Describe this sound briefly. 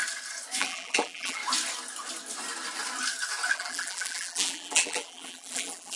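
Dishes being washed by hand at a stainless-steel sink: containers clink and knock as they are scrubbed.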